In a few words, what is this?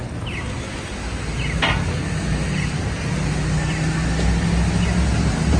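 vehicle engine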